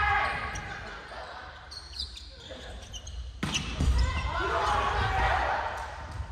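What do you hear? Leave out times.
Volleyball rally in a gymnasium.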